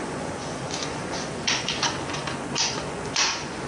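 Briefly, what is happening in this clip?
Irregular metallic clicks and clinks, with a few short scrapes, from small steel parts being handled and knocked together while the valve gear of a Bedford RL cylinder head is taken apart.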